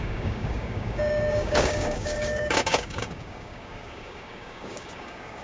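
A car's forward-collision warning beeping three times in quick succession over cabin road noise as automatic emergency braking hauls the car down to a stop, with a couple of sharp knocks around the beeps. The road noise drops off after the braking as the car comes nearly to a standstill.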